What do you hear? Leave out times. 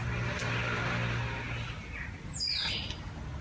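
Street ambience.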